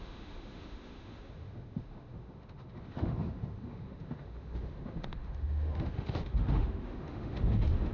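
Wind and rushing sea water on the deck of a sailing catamaran for about two seconds. Then, from inside the cabin, irregular low thuds and rumbles of the hull working through rough seas, loudest in the second half.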